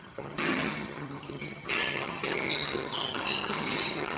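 Table tennis rally: the celluloid ball clicking off the bats and the table in quick succession.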